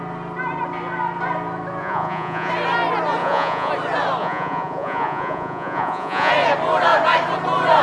Av. Juan de Palafox y Mendoza, Centro histórico de Puebla, Puebla, Pue., Mexique - "No Hay Planeta B" - Puebla 2019
Puebla (Mexique)
Sur la place Central (El Zocalo) des étudiants manifestent pour le respect et la protection de la planète.